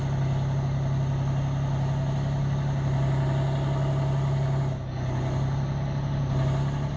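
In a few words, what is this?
diesel engine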